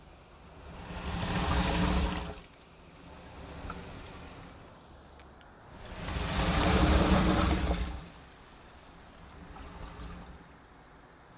A wharf on Ulleung-do - A Wharf on Ulleung-do
wave action under a crude concrete wharf on a remote island in the East Sea